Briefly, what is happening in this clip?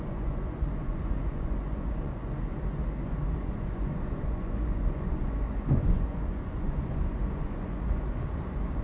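A car driving at about 50–60 km/h, heard from inside the cabin through a dash cam's built-in microphone: a steady rumble of road and engine noise.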